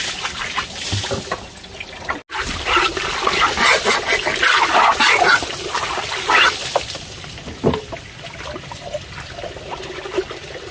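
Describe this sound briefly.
Water trickling from a bamboo pipe into a basin and splashing as meat is washed by hand.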